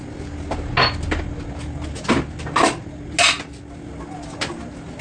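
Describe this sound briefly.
Household objects being handled and set down on a granite kitchen counter: a series of sharp knocks and clatters.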